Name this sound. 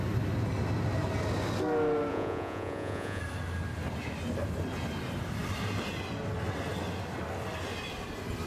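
freight train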